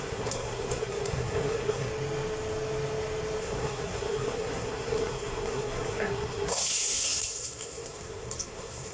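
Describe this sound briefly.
Garlic cloves and ginger slices sizzling in hot oil in a nonstick frying pan, with a spatula scraping and tapping as they are stirred.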